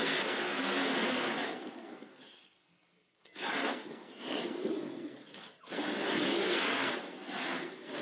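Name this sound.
RC car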